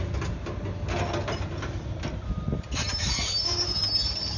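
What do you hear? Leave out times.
Komatsu excavator's diesel engine running steadily while it works.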